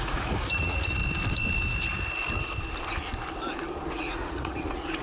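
Wind buffeting the microphone over the rumble of mountain-bike tyres rolling on a gravel trail. About half a second in, a bicycle bell is struck three times in quick succession and rings on briefly, fading over a couple of seconds.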